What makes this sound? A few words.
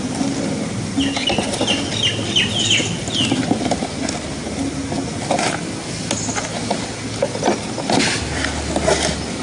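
cardboard box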